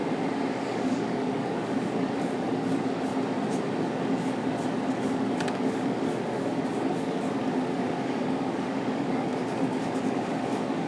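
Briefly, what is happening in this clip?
Steady mechanical room hum from a fan or air conditioning.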